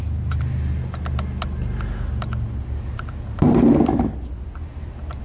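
Small metallic clicks and ticks of pliers working the crimp tabs of a spade terminal onto a wire, over a steady low hum; one louder knock comes about three and a half seconds in.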